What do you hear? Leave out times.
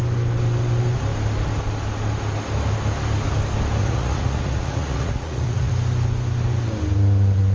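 Jet ski engine running under way, its pitch rising and falling several times as the throttle is opened and eased, with water rushing and spraying off the hull.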